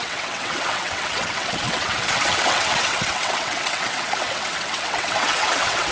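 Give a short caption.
Many pangasius fish splashing and churning at the pond surface in a feeding frenzy: a steady rushing water noise made of many small splashes.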